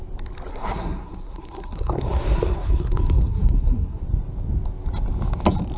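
Wind buffeting the microphone, strongest about two seconds in, over water slapping a kayak hull, with scattered clicks from a Daiwa Fuego spinning reel being cranked while reeling in a hooked fish.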